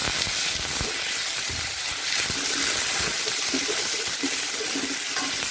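Baby corn frying in hot oil in a wok, a steady sizzle, stirred with a spatula that scrapes and knocks against the pan now and then.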